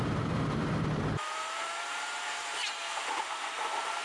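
Car driving on a country road: loud wind and road noise at first. About one and a half seconds in, a cut brings a quieter cabin sound with a steady whine that slowly rises in pitch, and a brief sharp squeak partway through.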